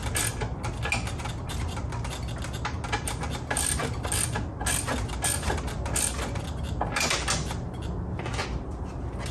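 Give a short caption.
Hand ratchet wrench clicking in quick runs, with short pauses between runs.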